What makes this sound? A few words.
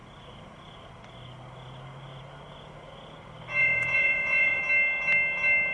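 crossing bell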